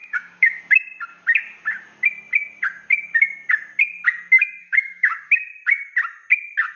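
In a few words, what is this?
bulbul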